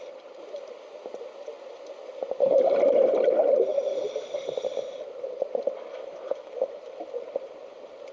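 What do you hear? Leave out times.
Scuba diver breathing through a regulator underwater.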